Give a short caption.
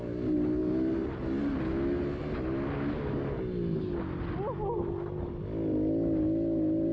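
Small four-stroke pit bike engine ridden hard around a dirt track, its pitch rising and falling over and over as the throttle is opened and shut.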